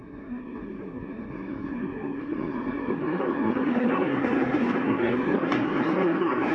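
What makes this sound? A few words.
steam train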